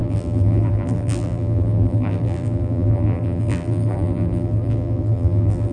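A steady low hum throughout, with a few faint, brief scrapes and ticks of a slip of paper being pushed against the breech of a Martini-Henry rifle at the gap between the breech block and the case head. The paper does not go in: the fit is tight.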